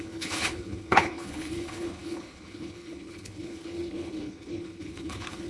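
Homemade revolver-cylinder automatic cigarette-making machine running while it makes filter cigarettes: a steady motor hum with a slight waver, with scattered clicks. A single sharp knock comes just under a second in.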